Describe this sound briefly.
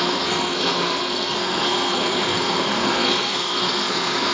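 Aircraft turbine running steadily: an even rushing noise with a constant whine held at one pitch, and several high tones over it.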